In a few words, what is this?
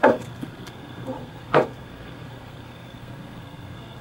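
knocks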